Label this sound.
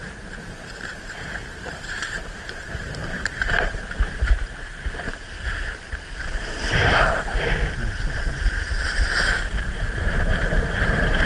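skis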